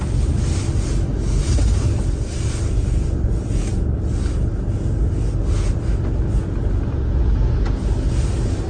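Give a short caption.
Car driving: a steady low rumble of engine and tyres on the road.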